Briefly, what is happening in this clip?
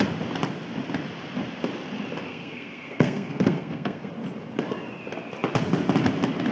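Aerial fireworks display: a rapid, continuous series of shell bursts going off, sharp bangs over dense crackling, with a few falling whistles.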